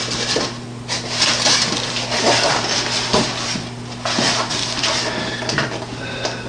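Hands handling a cardboard box and a clear plastic packaging tray: the lid coming off and the tray being lifted out, making a run of rustles, scrapes and light clicks.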